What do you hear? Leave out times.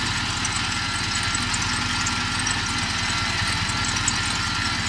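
Bucket truck's engine running steadily at a fast idle, with a fast, even low throb and a thin steady whine above it, while its boom holds a roof truss.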